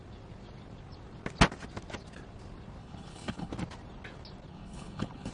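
Walnut boards being handled and set into bar clamps: one sharp wooden knock about one and a half seconds in, then scattered lighter knocks and clicks as the strips, panel and clamp jaws are moved into place.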